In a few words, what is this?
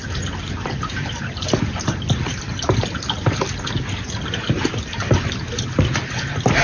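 footsteps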